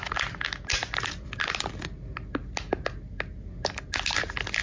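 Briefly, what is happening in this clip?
A Kinder Joy plastic egg being handled and opened: the plastic shell clicks and cracks apart, and its foil seals and wrapper crinkle and tear as they are peeled off. Dense runs of small clicks and rustles with short pauses between.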